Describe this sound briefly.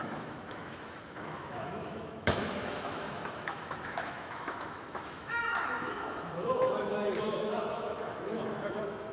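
Table tennis rally: the ball clicking off the paddles and the table in quick back-and-forth strokes, with a few sharper, louder hits.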